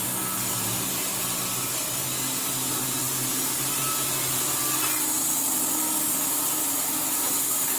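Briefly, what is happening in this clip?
Band sawmill with an electric motor cutting along a log, running steadily in the wood while it blows sawdust out of its discharge chute.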